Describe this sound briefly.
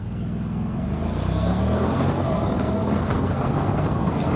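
Honda NC750X's parallel-twin engine accelerating hard with its dual-clutch transmission in Sport 3 mode.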